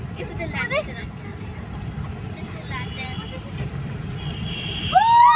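Steady low road and engine rumble inside a moving car's cabin. Near the end comes a loud, shrill wail that rises in pitch in two overlapping sweeps.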